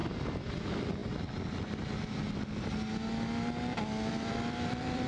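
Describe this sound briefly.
BMW HP4's inline-four engine on board at track speed, its pitch climbing again and again as it pulls through the gears and dropping at each shift, under a heavy rush of wind and road noise.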